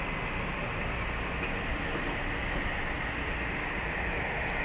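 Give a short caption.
Metro-North electric commuter train moving past along the platform track, with steady wheel-and-rail rumble and hiss.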